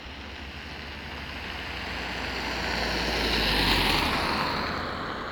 Sound effects > Vehicles
tampere car18
vehicle, automobile